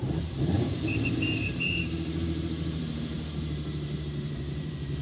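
Ferrari 330 GT's V12 engine blipped up and back down, then running steadily at low revs as the car moves off. A brief high whistle-like squeal about a second in.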